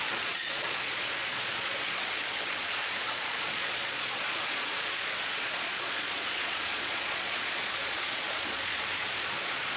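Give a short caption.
Pancake frying in a buttered nonstick pan: a steady soft sizzle.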